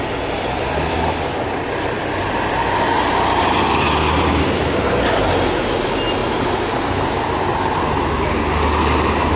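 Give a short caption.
Road traffic: cars passing one after another on a town street, a steady wash of engine and tyre noise that swells and fades as each goes by.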